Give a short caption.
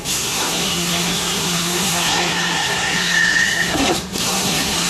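Carpet-extraction stair tool on a vacuum hose being worked over carpeted stair treads.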